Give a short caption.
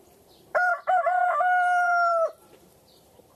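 Roosters crowing in a foraging chicken flock.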